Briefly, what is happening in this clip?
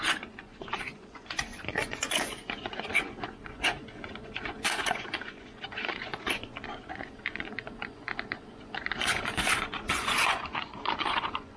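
Plastic packaging being handled and torn open.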